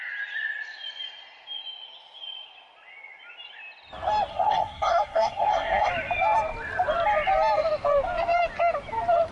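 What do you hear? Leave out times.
A bird calling with a series of short, high, sweeping chirps.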